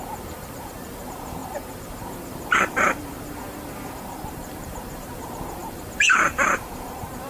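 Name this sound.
mongoose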